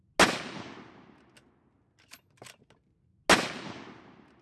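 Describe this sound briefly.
Rifle shots from a bolt-action CZ 527 carbine firing 5.56 NATO Barnes Vor-TX TSX rounds.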